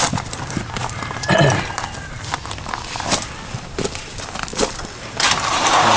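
Irregular clicks and scuffs of boots being unlaced and shifted on loose gravel, with a brief voice sound about a second in and a scraping rush near the end.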